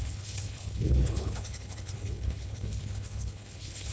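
Flat metal spatula scraping and turning spiced potato filling in a metal kadhai, faint, with one louder stroke about a second in, over a low steady hum.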